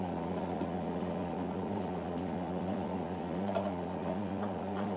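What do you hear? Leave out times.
Beko WM6103 front-loading washing machine in its interim spin stage after the wash.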